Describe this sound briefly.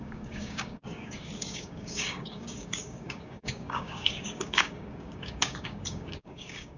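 A man eating grilled lobster close to the microphone: repeated short crunches, bites and chewing smacks.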